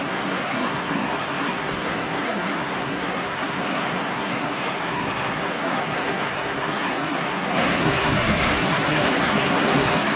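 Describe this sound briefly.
A fast-flowing forest brook.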